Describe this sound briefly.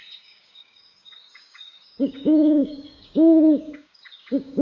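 An owl hooting.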